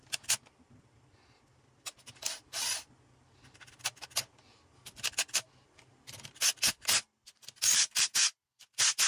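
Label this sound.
scraping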